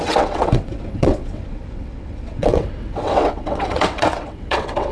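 A cardboard figure box being slid open and a plastic packaging bag crinkling as it is handled, with scattered taps and clicks.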